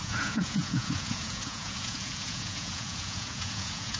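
Freezing rain and ice pellets falling, a steady hiss of pellets pattering on the ground, with a few brief low sounds about half a second to a second in.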